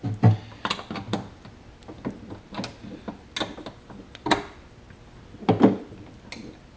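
Irregular metallic clicks and knocks of a wrench and bolt hardware worked by hand on the exhaust pipe mount of a Kawasaki JS550 jet ski engine, with the loudest knocks about half a second in and about five and a half seconds in.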